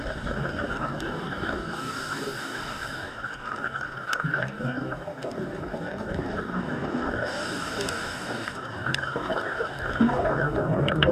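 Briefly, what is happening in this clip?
Scuba diver breathing through a regulator underwater: a short hiss on each inhale.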